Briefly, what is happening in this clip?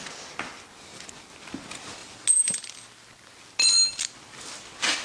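Metal hand tools clinking.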